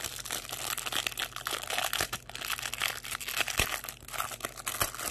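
Plastic wrapper of a Panini Mosaic basketball card pack crinkling as it is torn open and crumpled in the hands: dense, uneven crackling that stops at the very end.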